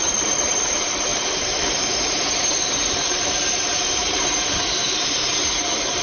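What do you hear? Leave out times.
Benchtop band saw running and cutting through a small turned wooden chess piece: a steady, high-pitched cutting noise.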